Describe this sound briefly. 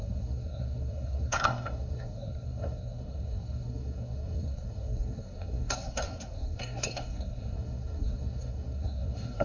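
Scattered faint clicks and light metallic taps as a brass centrifugal unloader elbow is unscrewed by hand from an air compressor pump, over a steady low hum.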